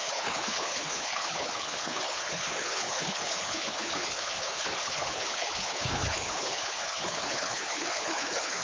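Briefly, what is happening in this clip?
Shallow forest river flowing: a steady, even rush of running water.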